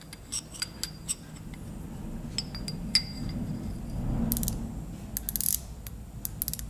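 Small metallic clicks and clinks from a micrometer being closed on a hardened steel parallel bar and turned in the hands. About four and five seconds in there are two short runs of rapid clicking, over a low hum.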